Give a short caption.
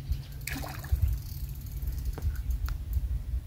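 A hooked carp splashing at the surface close to the bank while being played on a rod.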